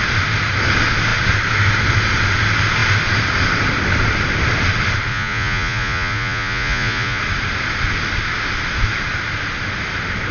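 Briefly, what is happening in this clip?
Skis sliding and scraping over groomed, hard-packed snow with wind rushing over the camera microphone, gradually getting quieter.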